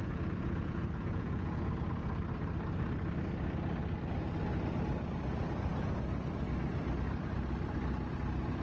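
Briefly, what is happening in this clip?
A vehicle engine idling steadily.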